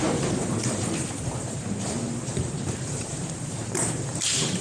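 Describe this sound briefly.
Background sound of a crowded courtroom: shuffling and scattered clicks.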